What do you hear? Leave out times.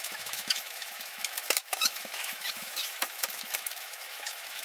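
Metal spoon stirring, clinking and scraping in a stainless steel saucepan in bursts, over a steady hiss of pots boiling on an electric stovetop.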